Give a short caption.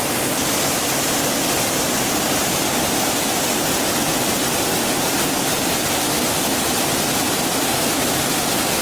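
Waterfall water crashing and churning over rocks close by: a steady, unbroken rush.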